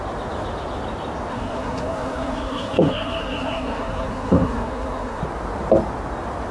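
Three chops of a machete blade into wood, about a second and a half apart. A bird sings a short descending run of notes in the background around the first chop.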